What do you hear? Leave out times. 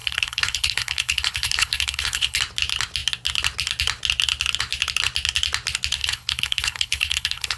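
Typing on a Qwertykeys Neo65 mechanical keyboard in gasket mount, with long-pole linear Neo switches (PC top, nylon bottom) and GMK keycaps: a steady run of keystroke clicks, soft and muted.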